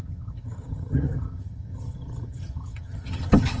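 Domestic cat purring, a steady low rumble, while being stroked around the head; a brief knock near the end.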